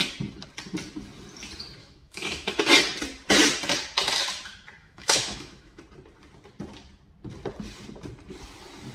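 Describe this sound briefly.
Cardboard boxes and plastic packaging being handled and packed.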